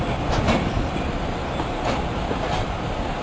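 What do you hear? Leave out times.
Passenger train running on jointed track, heard from an open coach window: the carriage wheels clicking over the rail joints over a steady rolling rumble.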